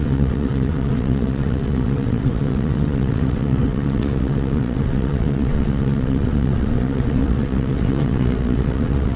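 Steady low drone of an RV's engine and road noise heard inside the cab while driving, on what looks like a Ford Super Duty chassis.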